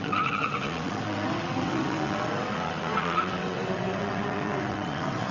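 Two drag cars launching off the line and accelerating hard down the quarter mile, engine pitch climbing and dropping through the gear changes as they pull away.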